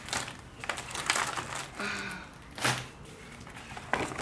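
A stack of scrapbook paper sheets being handled on a wooden tabletop: rustling and crinkling in short bursts, with a thump near the end.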